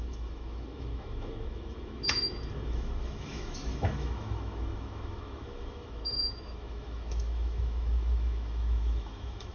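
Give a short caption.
Small hard clicks and taps of tools and parts being handled during smartphone disassembly, over a steady low rumble.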